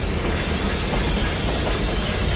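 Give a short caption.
Passenger train cars rolling past close by: steel wheels clicking over rail joints, with a faint squeal from the wheels at times.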